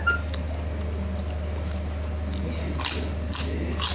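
Crisp fried cracker crunched between the teeth: three sharp crunches about half a second apart near the end, over a steady low hum. A brief high squeak comes right at the start.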